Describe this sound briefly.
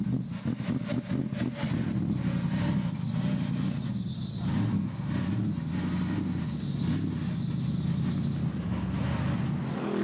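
Mercedes SLS AMG GT3 race car's V8 idling loudly through its side-exit exhaust, with the revs rising and falling slightly now and then.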